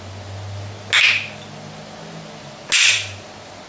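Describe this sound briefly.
Cup-and-ball toy.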